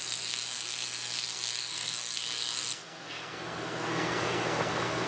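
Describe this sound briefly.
TIG welding arc on an aluminum frame, a steady crackling hiss over a low hum.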